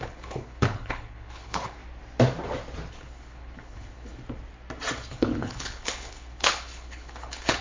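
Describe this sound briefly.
Plastic wrap crinkling and scattered taps and clicks as a sealed box of Topps Museum Collection football cards is opened and its small cardboard pack boxes are lifted out and handled.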